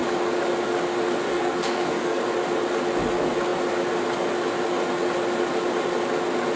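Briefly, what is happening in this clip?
Laser welding workstation running with a steady hum that holds a constant mid-pitched tone, as the XY table traces a circle weld.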